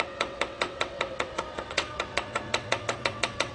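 Rapid, light taps on a steel parallel clamped in a lathe chuck, about six a second, made with the wooden handle of a brush, each tap ringing with a clear metallic tone. The taps nudge the parallel until it sits square to the spindle.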